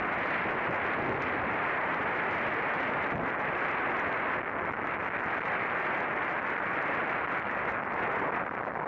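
Strong wind buffeting the camera's microphone: a steady, loud rush of noise with no breaks.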